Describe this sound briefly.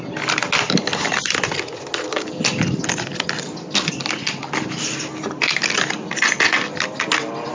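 A sliding glass door is pulled along its track.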